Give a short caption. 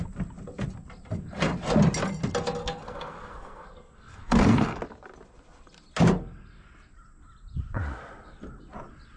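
Metal parts of an air conditioning unit clanking and knocking as it is pulled apart for scrap.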